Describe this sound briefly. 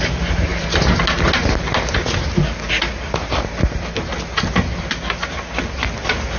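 A pregnant husky in labor panting and shifting about, her paws scratching and rustling the torn cardboard lining of her crate in many irregular sharp scrapes and clicks.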